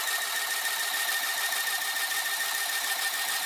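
Handy Stitch handheld sewing machine running steadily, its needle stitching through a sheet of acetate, with a steady high whine from the motor.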